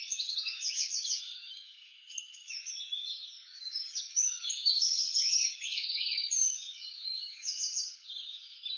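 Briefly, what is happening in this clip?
Birds chirping and frogs croaking, many overlapping short high calls that come and go in bouts.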